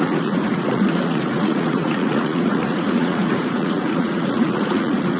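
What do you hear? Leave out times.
Steady rain sound: an even, continuous rushing of water with no breaks or changes in level.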